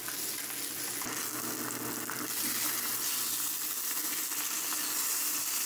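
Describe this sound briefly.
Strips of hot-smoked bacon sizzling steadily in a black steel frying pan, frying in their own rendered fat with no added oil.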